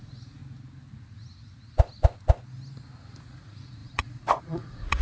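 Strawberries dropping into a bowl: three sharp taps about a quarter second apart, then two more a couple of seconds later, over a faint steady hum and faint bird chirps at the start. Near the end a loud rushing noise swells up.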